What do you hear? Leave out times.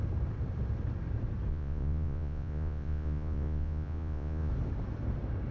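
Vehicle driving steadily along a gravel road: a constant low rumble of tyres and engine, with wind buffeting the microphone.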